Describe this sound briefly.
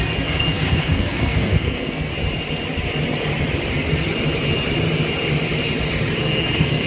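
Steady rushing roar of water pouring through a dam just downstream, with no break or change.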